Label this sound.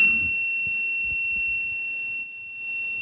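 buzzer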